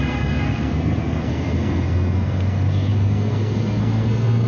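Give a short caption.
Road traffic on a busy city street.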